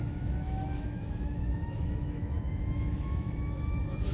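Electric train's traction motors whining as it pulls away from a station, several tones rising steadily in pitch over a low rolling rumble, heard from inside the carriage.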